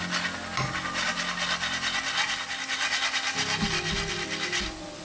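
Fast, even rasping of a spoon rubbed back and forth against a metal perforated ladle (jhara), the usual way to push boondi batter through the holes into hot oil. It stops about a second before the end, and there is one sharp click about half a second in.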